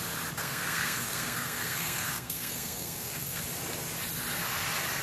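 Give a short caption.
Compressed-air touch-up spray gun hissing as it lays a wet final coat of clear onto a repaired alloy wheel, the 'burn-in' coat meant to melt the new clear into the old.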